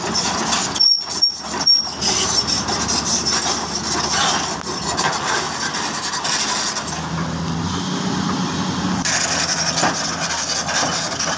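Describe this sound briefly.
Crawler excavator's diesel engine running under load with its hydraulics working as the machine drives itself down off a transport truck. A steady, dense mechanical noise.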